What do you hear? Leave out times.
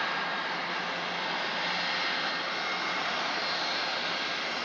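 Twin rear-mounted Rolls-Royce BR715 turbofans of a Boeing 717-200 running at taxi power: a steady jet engine noise with a whine held on several steady tones.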